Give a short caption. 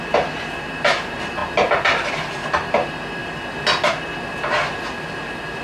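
Cooking utensil scraping and knocking against a frying pan as pieces of chicken thigh are tossed around in it: about a dozen short, irregular strokes over a steady faint hiss.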